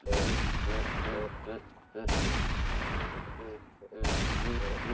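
Three loud gunshots about two seconds apart, each dying away over a second or more.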